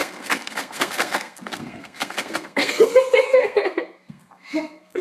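Quick light clicks and taps of a cat's claws on a hardwood floor as it walks, with a short voice-like sound about three seconds in.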